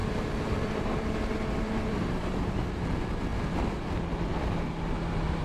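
Sportbike engine running at cruising speed under heavy wind and road noise. Its note steps down twice, about two seconds in and again near five seconds, as it eases off or shifts up.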